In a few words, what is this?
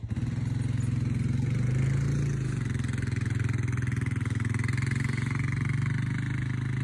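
vehicle engine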